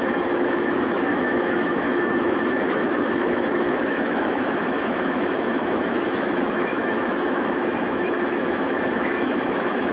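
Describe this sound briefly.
Interior running sound of a JR 115-series electric multiple unit motor car pulling slowly into a station: a steady rumble of wheels and running gear with a steady hum, easing slightly as the train comes to a halt.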